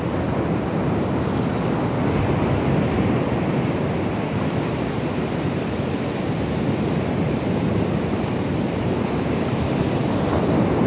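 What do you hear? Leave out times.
Atlantic Ocean surf breaking just offshore and washing over the shallow beach.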